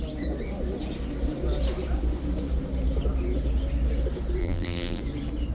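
A loft full of domestic pigeons cooing together, with wings flapping among them, over a steady low hum.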